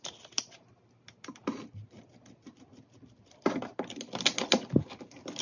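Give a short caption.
Scattered clicks, taps and rattles of a torn-down spotlight's yellow plastic housing and metal reflector being handled on a wooden workbench.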